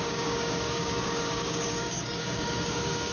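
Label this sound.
machinery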